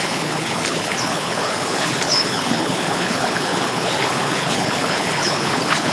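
Steady outdoor background hiss with a few faint, short high chirps and soft clicks scattered through it.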